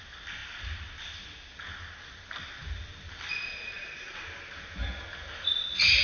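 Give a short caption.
Table tennis play: the ball clicking off the rackets and the table in quick, irregular exchanges, with footsteps thumping and short high shoe squeaks on the wooden floor.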